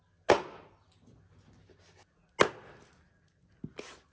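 Turkey meat being chopped into pieces: two hard chopping strokes about two seconds apart, then a few lighter knocks near the end.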